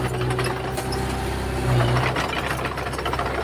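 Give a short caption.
Komatsu bulldozer's diesel engine running steadily under working load, with frequent metallic clanks and rattles over the engine drone.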